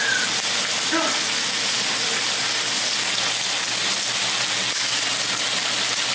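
Beef short ribs searing in smoking-hot oil in a cast-iron skillet, a steady, loud sizzle: the hard sear going on.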